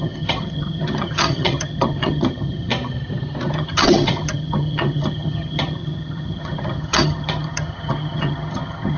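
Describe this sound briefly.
12 HP Witte hit-and-miss engine spun over by its flywheels.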